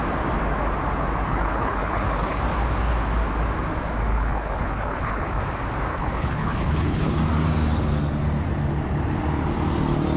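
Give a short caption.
Steady highway traffic noise: a constant rumble of motor vehicles and tyres on the road.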